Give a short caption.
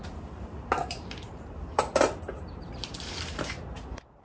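Metal parts and tools being handled on a workbench: a few separate clinks and knocks over a low steady background.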